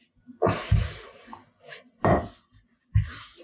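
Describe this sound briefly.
Wooden rolling pin rolling bao dough flat on a floured granite countertop: soft rubbing and scraping of dough and flour, broken by several dull knocks of the pin and hands on the stone.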